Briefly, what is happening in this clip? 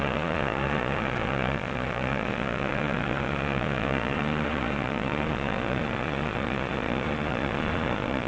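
JCB 2CX backhoe loader's diesel engine running steadily at close range.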